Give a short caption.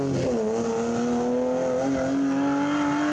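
BMW 3 Series (E36) rally car engine, revved hard. Its pitch drops and jumps several times as the car slows and shifts down.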